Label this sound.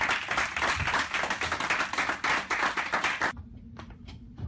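applause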